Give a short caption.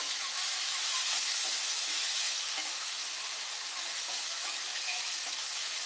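Onions frying and sizzling in hot oil, steadily, while being stirred, with occasional small scrapes and taps against the pan.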